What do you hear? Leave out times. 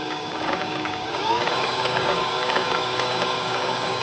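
Cordless drill turning a clear plastic jar of paper raffle tickets slowly.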